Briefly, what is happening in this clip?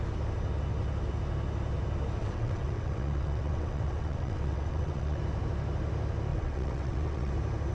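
Semi-truck's diesel engine running steadily at highway speed, heard from inside the cab as an even, deep drone.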